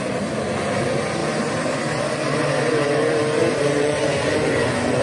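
A pack of Vespa racing scooters revving and idling together at the start line, several engine notes wavering up and down over one another.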